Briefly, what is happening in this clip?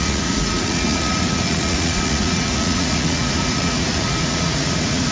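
Steady jet-turbine noise on an airport ramp, with a constant high-pitched whine running through it.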